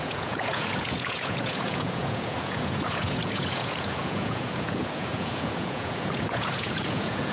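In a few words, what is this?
river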